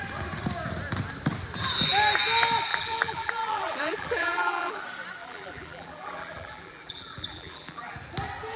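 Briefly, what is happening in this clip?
A basketball being dribbled on a hardwood gym floor, a run of repeated bounces amid players' and spectators' voices.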